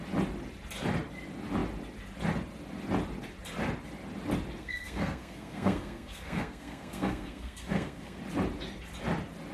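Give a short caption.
A person doing crunches on an exercise mat.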